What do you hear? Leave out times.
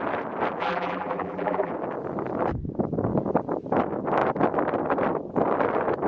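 Skiing through deep powder snow: a rushing hiss of skis in the snow, with wind on the microphone. It swells and drops out briefly a few times.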